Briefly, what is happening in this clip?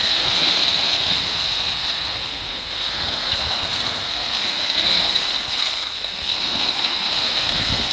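Small sea waves lapping and washing onto the beach.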